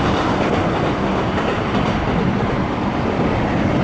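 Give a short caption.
Shinkansen trains, the E956 ALFA-X test train and an E3 series set, running along the tracks with steady wheel-on-rail noise.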